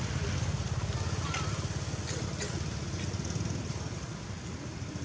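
Steady low rumble of a motor engine running, with a few short sharp clicks between about one and a half and three seconds in.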